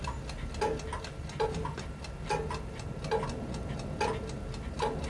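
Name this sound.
clock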